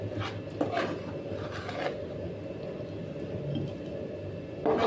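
Spatula scraping in a wok and scooping stir-fried snails and green chili onto a plate: soft scrapes and light clicks of snail shells, with a sharper knock near the end, over a steady low background noise.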